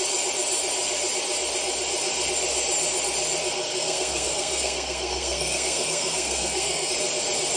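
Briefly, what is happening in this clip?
Oxy-fuel gas welding torch flame hissing steadily while heating cast aluminium for welding, over a steady machine hum.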